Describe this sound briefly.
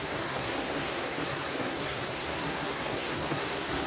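Mountain stream rushing steadily over rocks and small cascades.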